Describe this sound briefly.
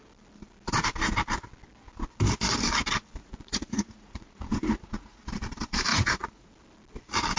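Kitchen knife cutting food on a plastic cutting board: a series of short scraping strokes, about nine in all, coming unevenly with brief pauses between them.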